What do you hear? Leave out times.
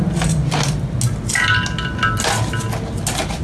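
Ice cubes lifted with metal tongs and dropped into a plastic pitcher. About fifteen sharp clinks and knocks come at irregular intervals, each ringing briefly.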